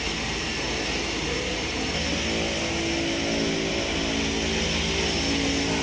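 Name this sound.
aircraft engine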